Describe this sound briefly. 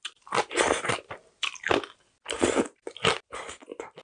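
Close-miked eating sounds.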